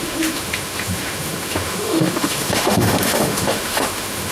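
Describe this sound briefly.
Sphynx kittens chewing and eating from stainless steel bowls.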